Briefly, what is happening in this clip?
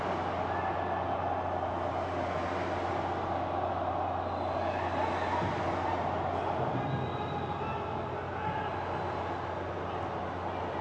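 Steady ambient noise of a football match in an empty stadium, with faint shouts of players on the pitch.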